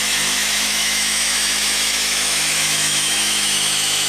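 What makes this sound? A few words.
polisher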